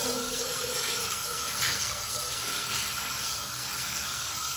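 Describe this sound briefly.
Steady hiss with a faint, constant high-pitched tone running through it, and a few faint soft taps.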